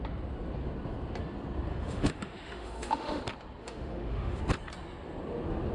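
Gios FRX bicycle rolling fast over a mosaic tile floor: a steady rush of tyre and wind noise, broken by three sharp knocks from the bike's frame and drivetrain.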